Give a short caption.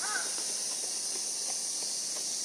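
Steady high-pitched insect drone, with short peeping calls from little grebe chicks.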